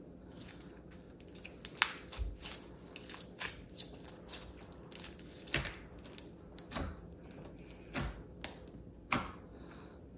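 Peachybbies 'The Slime is Lava' red clear slime being stretched, pressed and poked with the fingers, giving irregular pops and clicks, one or two a second, from about one and a half seconds in.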